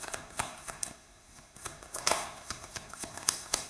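Tarot cards being shuffled by hand: a run of quick, crisp card clicks that thins out about a second in, then picks up again, louder and denser, for the second half.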